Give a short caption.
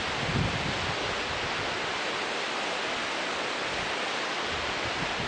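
Steady rushing noise of the Rio Grande's whitewater rapids mixed with wind, heard from a camera hanging on a line high above the river.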